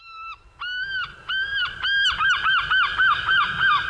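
A run of about a dozen honks: a few longer ones, then quicker, shorter ones at about four a second. A steady rushing noise sits underneath from about a second in.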